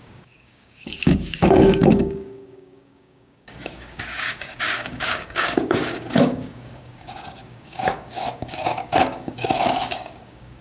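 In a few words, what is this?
fizzing liquid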